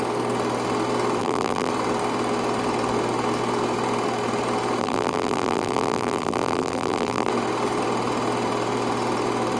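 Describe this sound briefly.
Home-movie film projector running steadily, its motor and film-transport mechanism making an even mechanical whirr.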